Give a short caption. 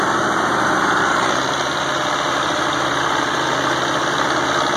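Fiat 115-90 farm tractor's diesel engine and a trailed Dewulf carrot harvester running steadily at work, the engine noise mixed with the harvester's lifting and conveying machinery.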